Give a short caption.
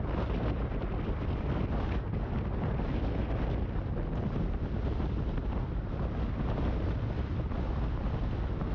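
Loud wind buffeting the microphone: a steady, heavy rushing noise, strongest in the bass.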